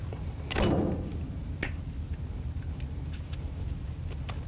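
Needle-nose pliers working spade connectors off the terminals of a refrigerator compressor start relay. There is a short scraping click about a second in and a sharp click a second later, then a few faint ticks.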